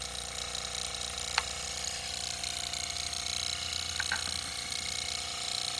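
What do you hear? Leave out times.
Homemade Adams-type linear motor running the piston of a DIY laminar-flow Stirling heat pump, with a steady mechanical hum.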